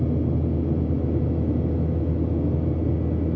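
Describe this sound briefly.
Cabin noise of a Boeing 737-800 in flight, heard from a seat over the wing: the steady low rumble of its CFM56-7B turbofan engines, with a few steady hums in it.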